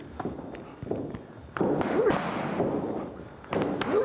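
Boxing gloves striking leather focus mitts in a pad drill, one sharp smack about two seconds in and another near the end, each trailed by a short hiss, with light footsteps on the ring canvas between.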